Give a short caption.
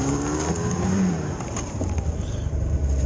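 Ski-Doo Tundra snowmobile engine running while the sled is ridden.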